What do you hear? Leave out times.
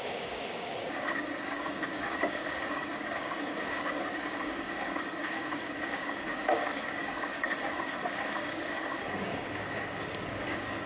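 Steady mechanical hum of running vehicle engines.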